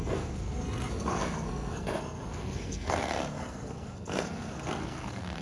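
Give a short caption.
A motor vehicle's loud, steady low rumble.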